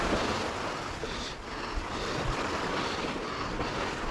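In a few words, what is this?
ocean waves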